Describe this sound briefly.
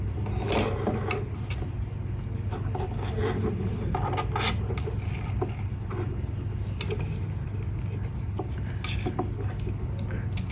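Fingers handling a small plastic relay module and its wires.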